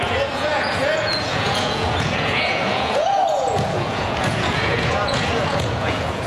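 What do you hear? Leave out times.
Team handball game play on a hardwood gym floor: a ball bouncing, sneakers squeaking in short high chirps, and indistinct shouting from the players, all echoing in a large hall.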